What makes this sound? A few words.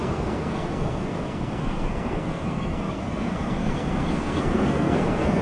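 ocean waves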